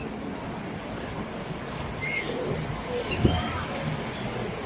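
Small birds chirping in short, high calls over a steady city street hum, with one soft knock about three and a half seconds in.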